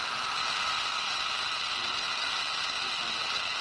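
Electric angle grinder with a slightly loose diamond cutting disc running free at a steady speed, a constant whine over a loud hiss. The 220-volt grinder is being run on about 44 volts DC taken straight from solar panels.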